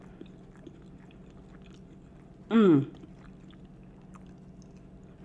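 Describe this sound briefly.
A person chewing a bite of bacon cheeseburger pizza close to the microphone: soft, wet chewing with small clicks over a steady low hum.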